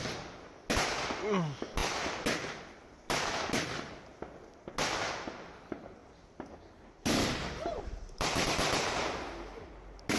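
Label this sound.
fireworks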